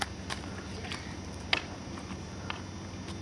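A few scattered light clicks and knocks, the loudest about one and a half seconds in, from a skateboard being picked up and carried on foot, over a steady low hum.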